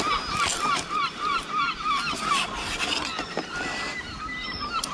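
Birds calling continuously, many short rising-and-falling calls several a second overlapping one another, with a few sharp clicks about a second in and near the end.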